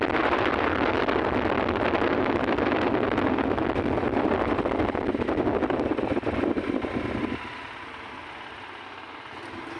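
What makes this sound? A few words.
wind noise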